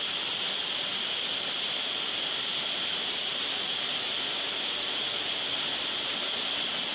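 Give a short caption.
Maize flour mill in operation: roller mills and pneumatic conveying pipework running together as a loud, steady machine din with a strong high hiss.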